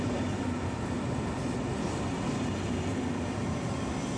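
Italo's Alstom AGV high-speed electric train moving past along the platform: a steady rumble of wheels on rail and running gear with a low hum.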